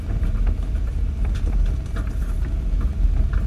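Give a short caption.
Off-road vehicle crawling along a rough dirt trail.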